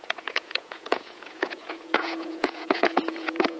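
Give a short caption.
Close handling noise.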